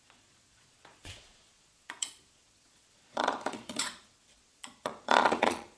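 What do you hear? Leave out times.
Pine pieces and metal marking tools being handled on a wooden workbench: scattered knocks, taps and short scrapes as wood and tools are picked up, slid and set down.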